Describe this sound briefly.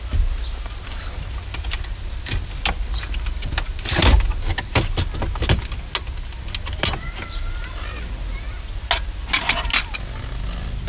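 Plastic dashboard parts of a Toyota Corolla EE90 being worked loose and lifted out by hand: irregular clicks, knocks and rattles of the instrument cluster housing and trim.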